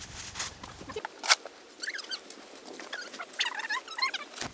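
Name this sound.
pouring sand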